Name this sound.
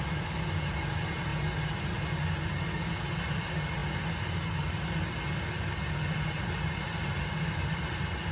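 bandsaw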